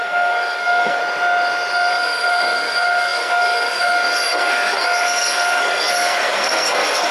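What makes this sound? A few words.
level crossing bell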